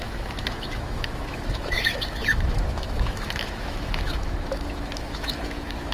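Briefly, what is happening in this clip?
Steady low outdoor rumble of wind and harbour ambience.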